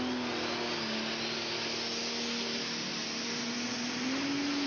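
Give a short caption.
Super stock diesel pulling tractor at full throttle down the track.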